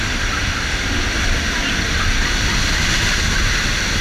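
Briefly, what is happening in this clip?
Water rushing and churning in a river rapids ride's channel around the raft.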